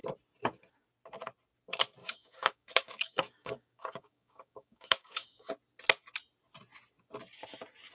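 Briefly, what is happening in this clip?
A handheld corner rounder punch clicking sharply as it rounds the corners of black cardstock, amid taps and rustling of the card being handled.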